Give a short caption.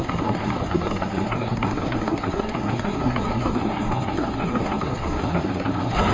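A small boat's engine running steadily.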